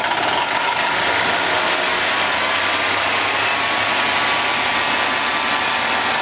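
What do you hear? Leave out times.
Homemade bandsaw mill running: its small gasoline engine drives the band steadily under load as the blade cuts the first bark slab off a hickory log.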